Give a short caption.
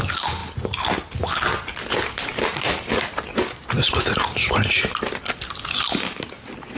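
Close-miked biting and chewing of crisp plantain chips: a dense run of sharp crunches, with a few voice-like mouth sounds mixed in.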